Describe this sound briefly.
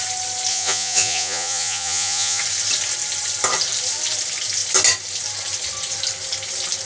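Pieces of cooked egg sizzling as they fry in hot oil in a karai, with a steady hiss.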